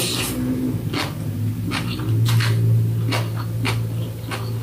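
A person slurping and chewing thin rice noodles: a short slurp at the start, then scattered wet mouth clicks and smacks, over a low steady hum.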